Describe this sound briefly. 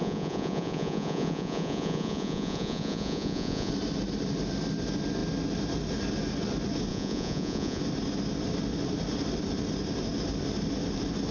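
Cabin noise of a Tupolev Tu-204-300 airliner taxiing, heard from a seat over the wing: a steady drone from its turbofan engines.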